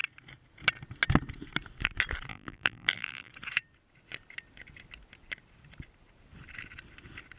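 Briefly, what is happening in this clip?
River water splashing and sloshing as a landed salmon is handled in the shallows and in the landing net for release. Irregular clicks and knocks run through it, with uneven bursts of hiss.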